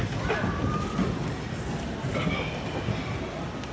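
A large audience rising together from metal folding chairs: a dense low rumble of chairs shifting and feet shuffling, with scattered knocks and clatter.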